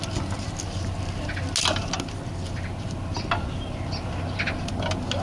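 Scattered light taps and clicks, with one sharp knock about one and a half seconds in.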